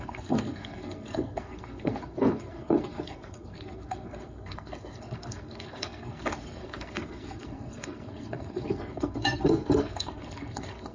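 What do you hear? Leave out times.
Two dogs eating salad of shredded lettuce, boiled egg and radish off plates: irregular crunching, chewing and licking, with sharp louder crunches now and then.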